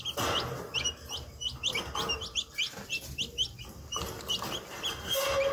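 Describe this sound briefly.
Green junglefowl chicks peeping in a fast run of short, high chirps.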